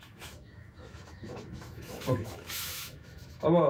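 Marker pen scratching across a whiteboard as equations are written, in short faint strokes with one longer, louder stroke shortly before the three-second mark.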